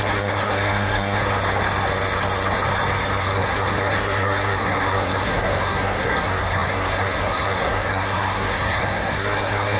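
Battery-powered, remote-controlled snow blower running steadily under electric power, with no gas engine. Its motor hums with a steady pitch while the auger and chute throw snow.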